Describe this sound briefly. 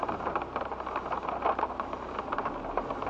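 Car interior on the move on a wet road: a steady hiss of tyres through water with frequent small taps of raindrops on the windscreen.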